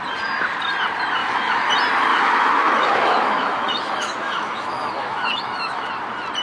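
Gulls calling repeatedly in short, high cries throughout. A broad rushing noise swells to its loudest about two and a half seconds in, then fades.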